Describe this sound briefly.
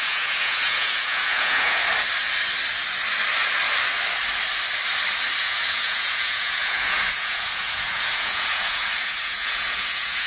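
LNER A4 Pacific steam locomotive blowing steam from its cylinder drain cocks as it pulls away.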